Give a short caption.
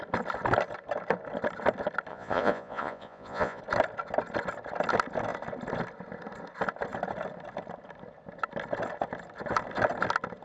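Mountain bike riding over a rough dirt singletrack: the frame, chain and tyres rattle and clatter with every bump.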